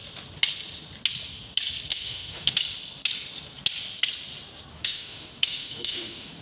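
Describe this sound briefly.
Long wooden sticks clacking against each other in sparring.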